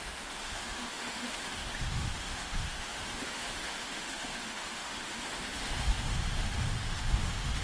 loading... - dead sea
hot springs in the dead sea